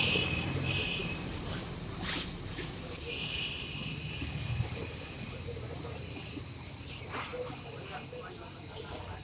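A steady, high-pitched drone of insects in the trees, unbroken throughout.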